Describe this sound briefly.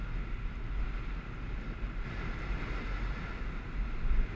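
Wind buffeting the microphone of a camera moving along a road, over a steady rumble of road noise, with a couple of brief louder gusts early on.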